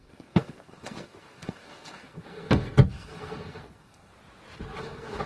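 Wooden-framed racks being slid in and out along the runners of a wooden smokehouse: a few sharp wood-on-wood knocks, the loudest pair about two and a half seconds in, and two stretches of scraping slide.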